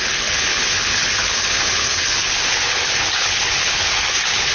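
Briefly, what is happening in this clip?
Food frying in a nonstick pan with a steady sizzle.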